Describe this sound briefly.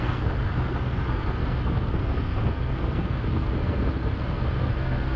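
Motorcycle engine running steadily at cruising speed under heavy wind rush, with tyre hiss on a wet road.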